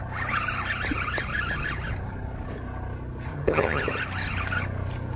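Party boat's engine running steadily, a low drone, with indistinct higher-pitched sounds coming and going twice over it.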